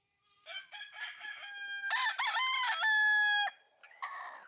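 Lemon cross gamefowl rooster crowing once: a crow of about three seconds that climbs and wavers in the middle, then ends on a long held note that cuts off sharply. A short rough call follows near the end.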